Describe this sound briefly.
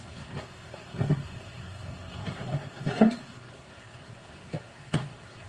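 Metal ladle knocking and scraping against a large metal cooking pot as a rice-and-vegetable mixture is stirred.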